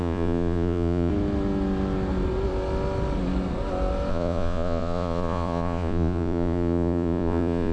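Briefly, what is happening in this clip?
BMW S1000RR's inline-four engine running at road speed. Its pitch drifts slowly down and up, with a few sudden jumps, under heavy wind rush on the microphone.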